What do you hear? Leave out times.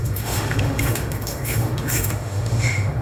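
Hands washing in a plastic tub of water, with small splashes and drips as they rub together in the water.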